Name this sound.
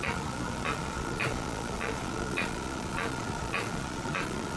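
ticking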